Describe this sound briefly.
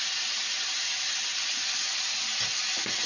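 Beef and sliced onions sizzling steadily in a non-stick frying pan over a high gas flame as they are stir-fried, with scattered sharp clicks of a metal spoon against the pan.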